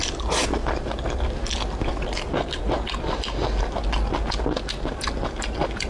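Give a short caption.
Close-miked biting and chewing of a crunchy pickled Laba garlic clove: a steady run of small crunches and mouth clicks, with several louder crunches along the way.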